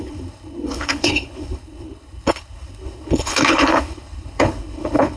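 Clinks and clatter of glass and containers being handled: a sharp clink about a second in, a louder clatter about three and a half seconds in, and another click near the end. Pigeons coo faintly underneath.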